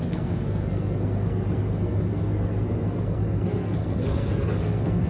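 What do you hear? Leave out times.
Inside a moving New Flyer XN40 city bus: the natural-gas engine's steady low drone, shifting a little in pitch, over road noise, with occasional rattles from the body and windows.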